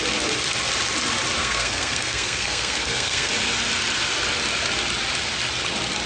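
Model freight train rolling past on sectional track: a steady rattling hiss of small wheels and cars with fast light clicks, easing off slightly near the end as the last cars go by.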